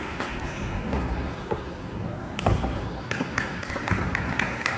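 Table tennis ball ticking off bats and the table during play. The ticks are sparse at first and come in a quicker run of rally hits from about two seconds in, with more ball clicks from neighbouring tables.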